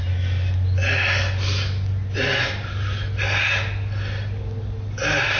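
A man breathing hard during exercise, with about five loud, breathy exhales a little over a second apart, over a steady low hum.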